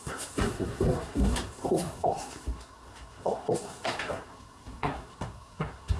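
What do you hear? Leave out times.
Border Collie scrambling about in a bathtub, her claws and paws knocking and scraping on the tub as she plays with a tennis ball. The knocks and thumps are sharp and irregular, some coming in quick clusters.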